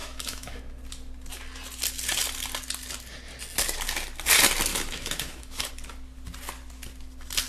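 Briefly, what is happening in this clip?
Foil trading-card pack wrappers being torn open and crinkled.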